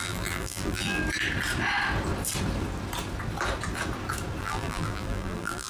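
Dry papery skin being peeled off a garlic bulb by fingertips, close to the microphone: irregular sharp crackles and clicks with soft rustling.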